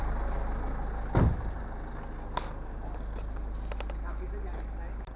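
A large bus's diesel engine idling close by, a steady low rumble that eases off near the end. A single loud thump comes about a second in, with a few light clicks later.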